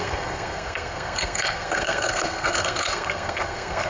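Glass diffusion dome being fitted back onto an Einstein studio strobe's faceplate, where four pliable metal tabs hold it: a string of small clicks and light scrapes of glass against metal, starting about a second in.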